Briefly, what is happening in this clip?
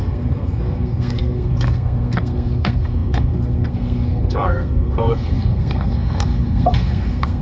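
A steady low mechanical hum, like a motor running.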